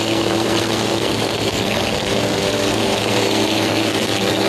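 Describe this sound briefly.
Racing sidecar outfit's engine running hard at speed, heard onboard, its note shifting in steps several times through the lap.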